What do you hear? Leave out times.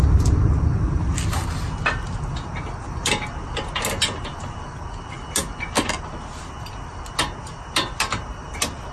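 Irregular light metallic clicks and knocks from a breaker bar, extension and socket being worked on the lower strut-mounting bolt of a Honda Civic front suspension to break it loose.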